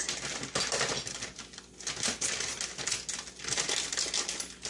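Plastic bag of frozen cut okra crinkling and rustling as it is handled and cut open with scissors, with many irregular small clicks and snips.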